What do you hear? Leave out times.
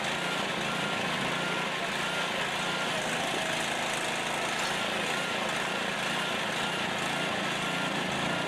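Small petrol engine of a hydraulic vertical log splitter running steadily while logs are split.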